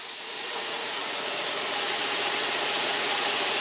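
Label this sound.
air compressor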